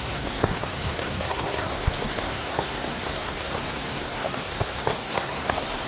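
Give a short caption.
Steady rain, an even hiss dotted with many scattered ticks of individual drops.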